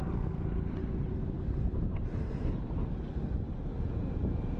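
Wind buffeting the microphone of a bike-mounted camera while riding along a road, a loud, steady low rushing noise.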